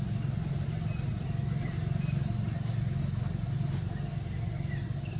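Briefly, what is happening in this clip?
Outdoor ambience: a steady low rumble like distant traffic or an engine under a continuous high insect drone.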